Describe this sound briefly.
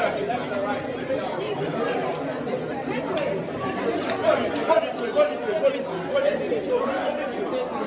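Crowd chatter: many people talking at once in a packed indoor lobby, a steady babble of overlapping voices.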